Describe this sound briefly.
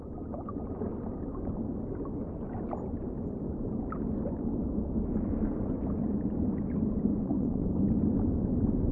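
Underwater ambience.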